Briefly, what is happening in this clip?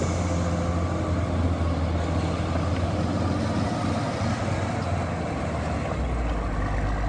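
Caterpillar motor grader's diesel engine running steadily as it pushes gravel with its blade.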